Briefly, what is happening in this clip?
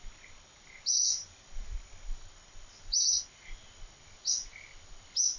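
A bird calling over and over.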